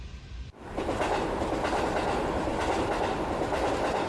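A railway train running along the track: a steady rolling noise that starts suddenly about a second in.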